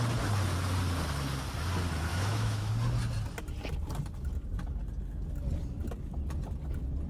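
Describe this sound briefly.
Truck engine pulling hard under load as the tyres plough through a deep muddy water hole, water splashing and spraying off the wheel. The engine note climbs and holds.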